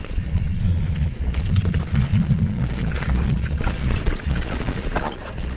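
Mountain bike riding down a rocky trail: wind rumbles on the microphone, with scattered clicks, knocks and rattles from the bike over the rocks.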